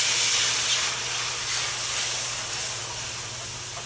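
Cold milk poured into a hot skillet of oil and browned flour roux, hissing and sizzling loudly as it hits the pan. The hiss is loudest at first and settles slowly into a steadier sizzle.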